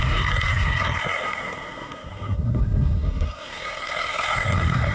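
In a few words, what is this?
wood lathe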